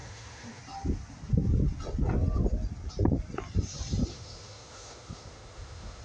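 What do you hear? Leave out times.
Wind buffeting the microphone in irregular low gusts.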